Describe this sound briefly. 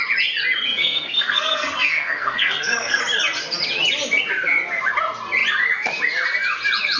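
White-rumped shama singing loud, rapid, varied phrases in a dense chorus of caged songbirds, the overlapping chirps and whistles running without a break.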